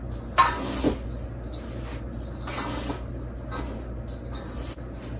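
Hands mixing dry potting soil and perlite in a stainless steel bowl: faint, uneven rustling, with one louder scuff about half a second in.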